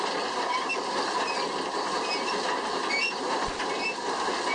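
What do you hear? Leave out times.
Small steam tank locomotive running along the line, heard from on board: a steady rumble and rattle of the wheels and motion.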